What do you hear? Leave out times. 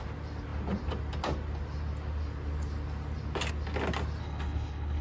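A few sharp clicks and light rattles of plastic wiring connectors and clips being handled.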